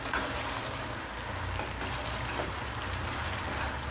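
Red chilli and garlic paste sizzling in hot oil in a stainless steel kadhai as it cooks down, stirred with a metal spatula. A few light clicks of the spatula on the pan, the sharpest about a third of a second in.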